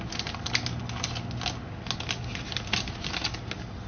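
Thin clear plastic protective film being peeled off the back of a new smartphone, crinkling and crackling in quick irregular snaps.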